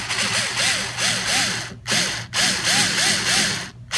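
A screwdriver turning one of the jet-pump housing's mounting screws in the plastic, a grinding rasp with a regular squeak about three to four times a second, in three runs with short pauses between, the last near the end.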